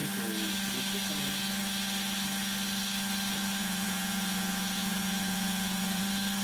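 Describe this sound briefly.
CNC router spindle running steadily while its small end mill cuts a pocket into a foam block, a constant low drone with a high hiss above it.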